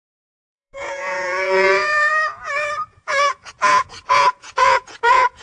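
A donkey braying: about half a second in, a long drawn-out high note, then a rhythmic run of short, loud calls, about two a second.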